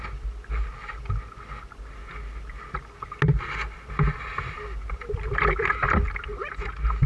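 Canoe being paddled on a river: paddle strokes splashing and water washing along the hull, with a sharp knock about three seconds in and a cluster of louder splashes around six seconds.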